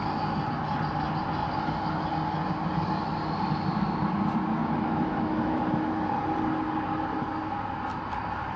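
HO-scale model train running along the track, a steady mechanical running noise with a constant hum.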